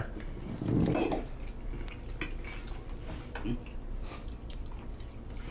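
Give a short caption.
Metal forks scraping and clinking against ceramic dinner plates.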